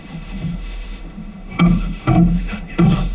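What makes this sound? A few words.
human voice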